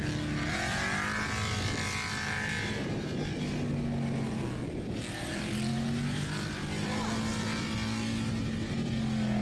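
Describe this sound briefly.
Holden VK Commodore's V8 engine held at high revs through a burnout, with the rear tyres spinning and screeching on the bitumen.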